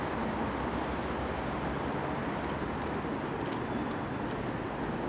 Vienna, Schwartzenbergplatz
Traffic noise of trucks, cars, police, bikes and trams.